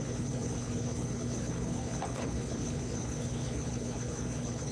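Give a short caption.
Consul CWE13AB 13 kg top-load washing machine running, its motor giving a steady low hum as the wet towels turn in the tub.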